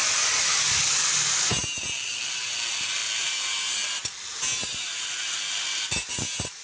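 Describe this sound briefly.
Bosch GWS 060 angle grinder with its abrasive disc grinding and cutting into steel, a loud hissing grind.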